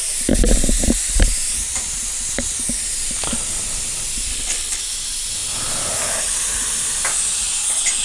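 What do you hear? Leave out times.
High-speed dental handpiece with a flame-tip diamond bur cutting through the porcelain of an old porcelain-fused-to-metal crown under water spray: a steady high hiss and whine that wavers slightly.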